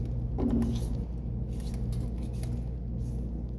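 Bare hands rubbing olive oil and seasoning over a raw potato: faint wet rubbing and patting, with a slightly louder soft squish about half a second in, over a low steady hum.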